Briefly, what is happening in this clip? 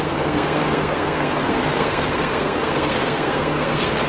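Steady hiss and hum of kitchen background.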